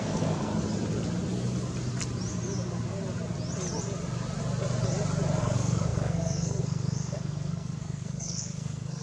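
A motor vehicle engine running steadily nearby, a loud low hum that holds throughout, with several short high chirps over it.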